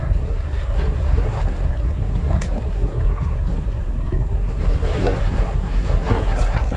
Rhein river banks, Riehl, Köln, Deutschland - ships passing-by
sitting at the river Rhein, Köln Riehl, spotting at ships
(Sony PCM D50, Primo EM172)